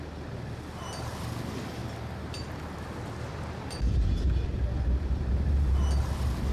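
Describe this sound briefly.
Road traffic ambience, with cars and motorbikes running along a street.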